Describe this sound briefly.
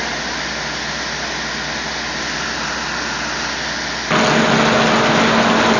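An engine-driven generator running steadily, with a constant low hum and a few steady tones.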